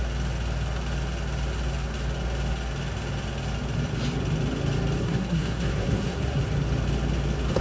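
Steady low hum over a faint even hiss.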